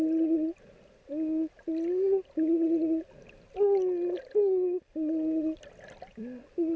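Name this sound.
humming voice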